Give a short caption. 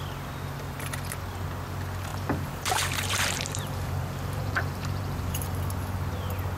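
Water splashing and sloshing beside a small aluminium fishing boat in several bursts, with scattered clicks and knocks.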